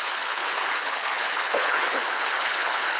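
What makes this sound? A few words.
rain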